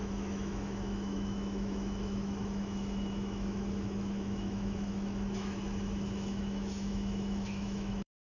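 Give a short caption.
Steady mechanical hum with an even rushing noise from commercial kitchen machinery, with a few faint ticks of handling.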